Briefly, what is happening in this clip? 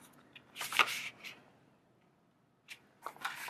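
A zippered leather pen case being handled and opened: the zip is run open, and the leather and the paper of the notebook inside rustle, in three short bursts.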